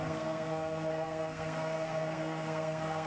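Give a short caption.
Claas Jaguar SF80 self-propelled forage harvester running under load while chopping maize, with a tractor pulling a forage wagon alongside.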